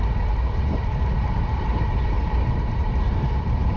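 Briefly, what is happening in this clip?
Bicycle rolling along a paved path: a steady low rumble of tyres on asphalt and wind on the microphone, with a constant thin whine over it.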